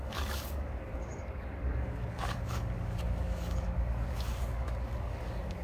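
A few soft scuffs, like footsteps on dry soil, about a second apart at first and then more spaced out, over a steady low rumble on the phone microphone.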